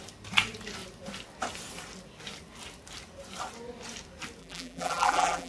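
Wooden spatula stirring and scraping a thick, oily spice paste in a pan: irregular clicks and wet squishing strokes, with a longer, louder scrape about four and a half seconds in.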